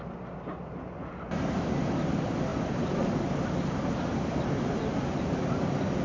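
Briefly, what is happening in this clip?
Hejaz Railway steam locomotive working, with a steady noise of engine and escaping steam.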